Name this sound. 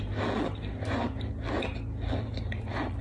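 chewing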